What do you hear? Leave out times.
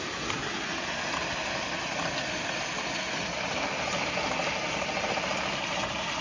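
Barley seed pouring steadily out of a seed drill's metering unit into a calibration bag as the metering roller is turned for a calibration run.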